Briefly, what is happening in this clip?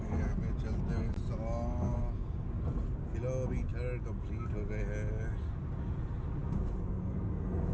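Steady low road and tyre rumble inside the cabin of a moving Honda City e:HEV hybrid sedan, with a person's voice heard now and then over it.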